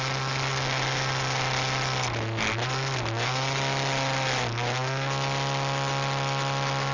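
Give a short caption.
RC aerobatic biplane's engine running at speed, recorded on board and very loud.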